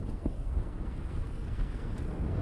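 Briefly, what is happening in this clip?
Wind rushing over the camera's microphone as a Santa Cruz Bronson mountain bike descends a rough trail at speed, with tyre noise and constant clatter and knocks from the bike over bumps.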